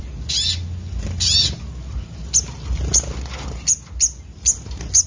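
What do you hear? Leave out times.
Olive-backed sunbirds calling.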